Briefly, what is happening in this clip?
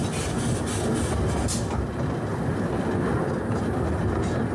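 A 12¼-inch gauge miniature steam train running, heard from a passenger coach.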